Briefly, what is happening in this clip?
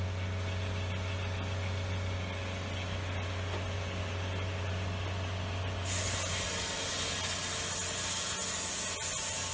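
Engine-driven swing-blade circular sawmill running steadily, its blade cutting through a log in two long passes.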